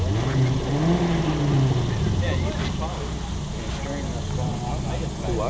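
Jeep rock-crawler buggy's engine running under load as it crawls up a rock and tyre obstacle, with people talking nearby.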